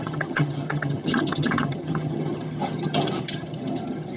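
Irregular small clicks and scrapes of metal and plastic parts being fitted by hand into an electric wood cutter's motor housing, with a quick run of clicks about one and a half seconds in.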